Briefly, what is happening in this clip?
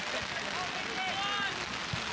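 Steady rain hiss, with faint distant shouts and calls scattered throughout.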